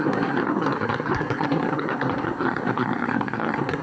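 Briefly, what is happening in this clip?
Large professional fireworks display.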